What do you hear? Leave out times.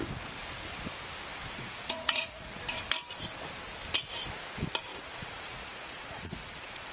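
Metal spoon stirring and scraping an onion-tomato masala in an aluminium pot, knocking against the pot now and then over a steady sizzle.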